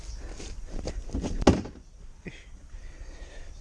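A few thumps and knocks, probably from handling work and footsteps around a plastic water tank. The loudest comes a little under two seconds in, and a shorter knock follows about half a second later.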